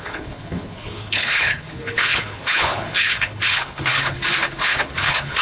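Hand ratchet wrench clicking in a run of short rasping strokes, a couple to three a second, from about one and a half seconds in, as bolts are run into an aluminium skid plate under a vehicle.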